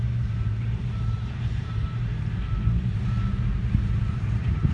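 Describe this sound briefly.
Diesel engines of crawler bulldozers, a Komatsu D39PX among them, and a loaded dump truck running steadily at a dirt-pushing site.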